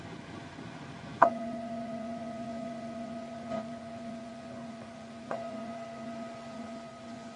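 Meditation bell struck twice, about four seconds apart, each stroke ringing on in several steady overlapping tones that fade slowly; the second stroke is softer. It is the bell that closes a guided meditation.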